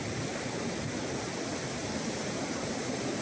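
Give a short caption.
Sea surf breaking and washing onto a sandy beach, a steady rush of noise with no separate wave crashes standing out.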